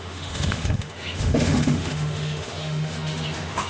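Small aviary parrots chirping, short falling chirps repeating every few tenths of a second, with a burst of rustling and wing flapping about a second in.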